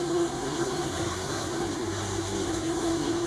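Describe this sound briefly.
Lexus IS300's 2JZ-GE inline-six running.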